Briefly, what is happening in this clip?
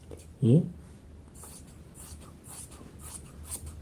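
Large tailor's shears cutting through trouser fabric on a paper-covered surface.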